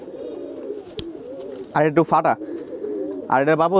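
Domestic pigeons cooing in a low, wavering drone, with a man's voice speaking in two short stretches, about two seconds in and near the end.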